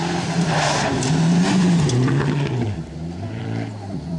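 Rally car engine revving hard on a dirt stage, its pitch climbing and falling with gear changes and throttle lifts. Loose gravel sprays about a second in.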